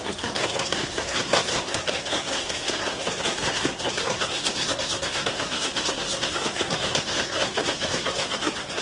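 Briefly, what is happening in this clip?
Fast fingertip and fingernail tapping and scratching on crinkly plastic close to the microphone: a dense, even stream of small clicks.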